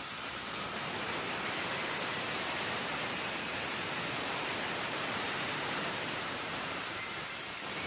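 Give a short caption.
Corded circular saw with its blade mounted backwards cutting a ribbed steel siding panel: a steady harsh noise.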